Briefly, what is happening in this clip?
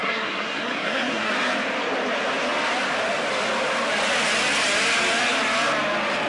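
Two midget race cars' four-cylinder methanol engines running at high revs on a dirt oval. The engine note rises and falls as the cars lift for the corners and power down the straights.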